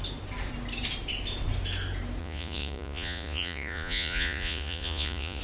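Small cage birds chirping and calling, many short scattered chirps with a few brief falling calls.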